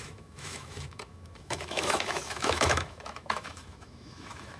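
Plastic blister-pack Hot Wheels cards and the cardboard case being handled: rustling, with a louder clatter and sharp clicks about two to three seconds in as cards are shuffled and the next one is pulled out.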